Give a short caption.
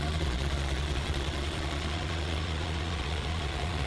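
GE Genesis diesel locomotives idling with a steady engine hum.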